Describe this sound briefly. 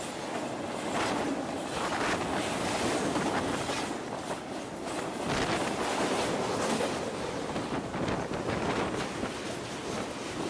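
Double-stack container train's well cars rolling past at speed.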